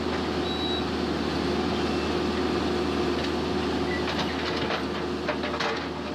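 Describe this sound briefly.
John Deere 310K backhoe loader's diesel engine running steadily under work, with a few knocks and cracks scattered through.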